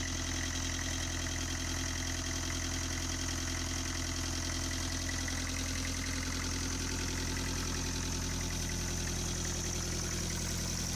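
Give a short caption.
Land Rover 12J 2.5-litre naturally aspirated four-cylinder diesel idling steadily on its first run after a rebuild.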